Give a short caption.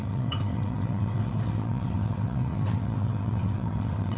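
Metal utensil stirring and mashing a soft mixture in a ceramic bowl, with a few light clinks against the bowl, over a steady low hum.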